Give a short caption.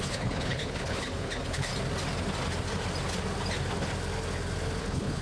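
Open-sided tour tram driving along, heard from on board.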